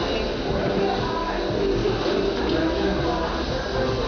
Galaxy Shopping Center, Szczecin, Poland
Galaxy Shopping Center
27 September 2010